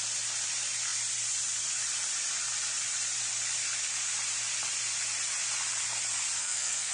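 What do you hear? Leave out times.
Talakitok (trevally) steaks frying in a pan of hot oil: a loud, steady sizzle, with a steady low hum underneath.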